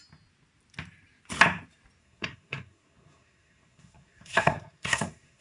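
Kitchen knife cutting a red pepper on a wooden chopping board: a few separate knocks of the blade on the board, then a quick run of chops, about three a second, near the end as the pepper is sliced into strips.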